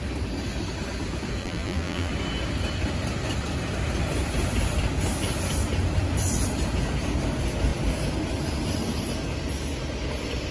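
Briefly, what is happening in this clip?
Freight train cars rolling past: a steady rumble of steel wheels on rail.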